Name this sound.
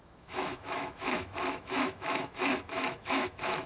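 hand saw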